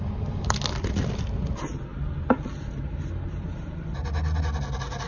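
Plastic shrink-wrap crinkling and tearing as it is pulled off a gessoed hardboard panel, with a few sharp crackles and scrapes of the board being handled. From about four seconds in comes a fast, even run of scratching, like pencil strokes on the board.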